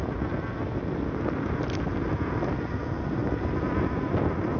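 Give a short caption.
Steady wind rushing over the microphone of a rider on a Begode T4 electric unicycle travelling at about 40 km/h, mixed with the rumble of the ride.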